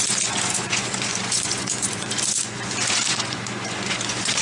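Small metal jewelry clinking and jingling as it is handled, a scatter of short clicks that come in a few clusters, while a metal bangle cuff is picked up and turned over. A faint steady low hum runs underneath.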